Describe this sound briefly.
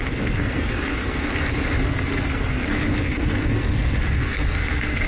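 Wind buffeting the camera microphone and tyre rumble as a mountain bike descends a trail at speed; steady, loud and without a break.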